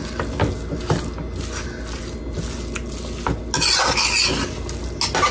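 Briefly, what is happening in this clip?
Metal spoon clinking and scraping against a stainless steel pot while stirring raw beef mince, chopped onions and spices together.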